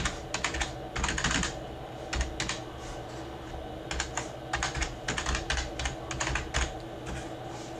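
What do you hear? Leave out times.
Typing on a computer keyboard.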